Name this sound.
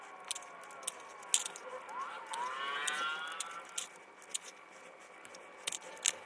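plastic clicks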